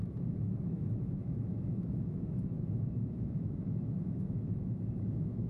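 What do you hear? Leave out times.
Jet airliner cabin noise during the climb after takeoff: the engines and rushing air make a loud, steady low roar.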